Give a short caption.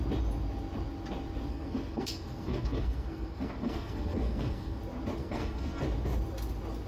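Choshi Electric Railway train running along the line, heard from inside the carriage: a steady low rumble of wheels on rail, broken by frequent irregular clicks and knocks from the track.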